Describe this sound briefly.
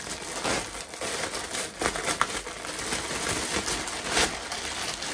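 Clear plastic bag crinkling and crackling as it is handled, pulled open and a pair of jeans drawn out of it, with a few sharper crackles along the way.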